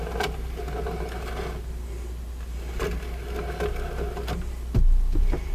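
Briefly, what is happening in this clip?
Handling sounds from setting a miniature figure on a spray booth's turntable and turning it: light taps and scrapes.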